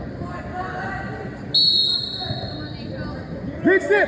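A sharp whistle blast a little under two seconds in: one high, steady tone, the loudest sound here, that stops after about half a second and fades out in the reverberant gym hall.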